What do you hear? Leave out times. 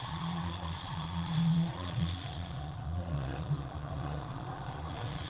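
Supercharged Toyota 86's flat-four engine revving up and down as the car is driven hard through a cone course, with louder bursts of throttle a few times.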